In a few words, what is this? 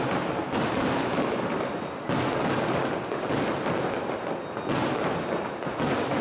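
fireworks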